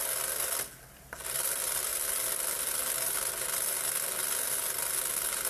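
Small brushed DC motor spinning freely with a steady high whir, powered through an L293D driver and switched by a push button. It cuts out for about half a second about a second in, then runs again until it stops once more near the end.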